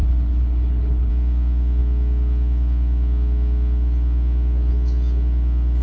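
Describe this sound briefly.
Steady low electrical mains hum with a stack of evenly spaced overtones, picked up on the recording, with a few faint clicks scattered through.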